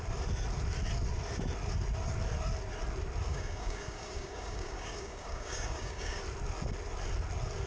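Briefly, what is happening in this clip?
Wind rumbling on the microphone of a bicycle-mounted action camera, with wet-road noise from a road bike rolling along in the rain.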